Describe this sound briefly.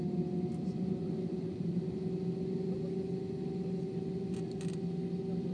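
Jet airliner cabin noise while taxiing: the engines running with a steady drone and hum.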